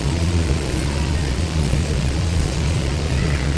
ambient city sounds filtering into the park in central London